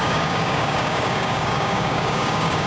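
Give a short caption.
John Deere 6950 self-propelled forage harvester chopping grass silage under load: a loud, steady machine drone of its engine and cutterhead, with the chopped grass blown out through the spout. A tractor runs alongside.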